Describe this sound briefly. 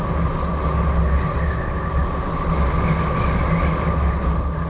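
Gotway MSP electric unicycle riding at highway speed: wind rumbling on the microphone over tyre and road noise, with a steady high whine underneath.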